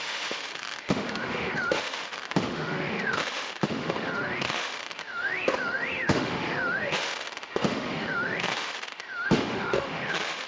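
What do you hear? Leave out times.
Aerial fireworks bursting in rapid succession: a near-continuous run of bangs and crackling. Behind them a high tone sweeps up and down over and over.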